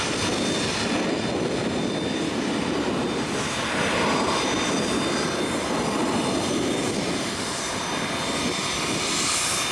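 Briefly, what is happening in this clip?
Boeing 737-700's twin CFM56-7B turbofan engines at takeoff thrust: a continuous, steady jet roar through the takeoff roll and climb-out.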